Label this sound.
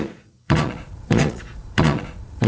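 footsteps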